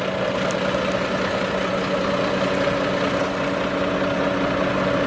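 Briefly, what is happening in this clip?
Diesel semi-truck engines idling steadily.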